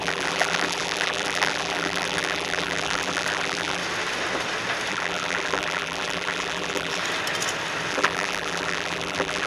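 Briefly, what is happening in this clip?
Car driving through heavy rain on a flooded road, heard from inside the cabin: a steady rush of rain and tyre spray, broken by a few sharp clicks.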